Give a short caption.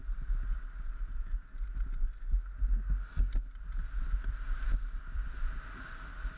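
Giant Glory downhill mountain bike descending a rough dirt trail, heard through a helmet-mounted GoPro Hero 3 Black: heavy wind rumble on the microphone with constant rattles and knocks from the bike and tyres over the ground.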